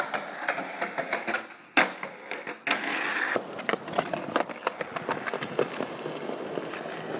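Skateboard on concrete: wheels rolling with a run of irregular clicks and knocks, and one sharp, loud knock about one and a half seconds in.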